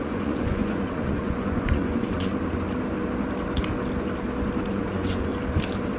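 Close-up eating sounds: scattered small clicks of chewing and of fingers picking rice off a banana leaf, over a steady low hum.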